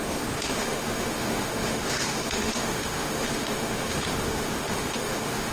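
Scattered clicks of a computer keyboard and mouse: single clicks spaced apart, with a quick cluster of several about two and a half seconds in, over a faint steady low electrical hum.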